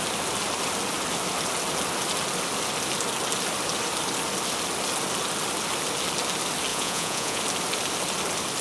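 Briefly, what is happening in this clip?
Heavy rain pouring onto a flat rooftop, a steady, even hiss of splashing drops.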